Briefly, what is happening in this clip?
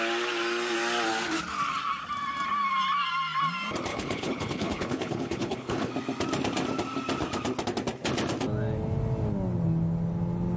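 Car engines revving hard during drifting.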